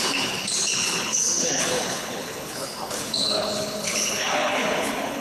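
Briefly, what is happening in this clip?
A badminton doubles rally in a large echoing hall: irregular sharp racket strikes on the shuttlecock and quick footwork on the court. Indistinct voices are heard in the background.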